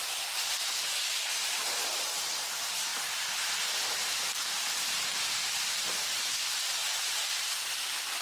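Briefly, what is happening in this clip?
Skirt steak and vegetables sizzling in skillets over a log fire.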